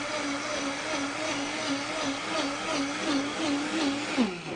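Kitchen blender running, puréeing fresh tomatoes, its motor hum wavering slightly; near the end it is switched off and the motor winds down, the pitch sliding down as it stops.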